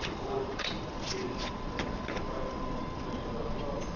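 Knife and metal spatula clicking and scraping against an aluminium künefe tray as the crisp baked kadayıf is sliced and lifted: a scatter of sharp, irregular clicks over a faint steady hum.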